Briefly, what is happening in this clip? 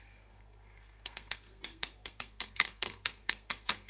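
Metal spoon beating eggs for a Spanish omelette in a plastic tub.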